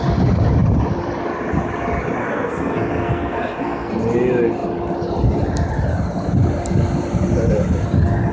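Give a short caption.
A boat engine running with a steady hum while wind buffets the microphone in gusts as the boat moves.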